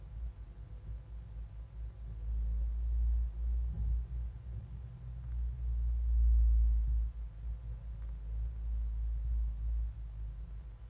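Low rumble of a vehicle's engine and road noise, heard from inside the cab, swelling louder twice around the middle.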